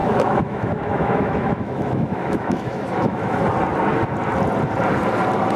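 Steady wind buffeting the microphone over choppy water, with a tug's engine running beneath.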